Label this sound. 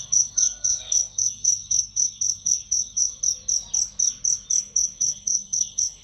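cricket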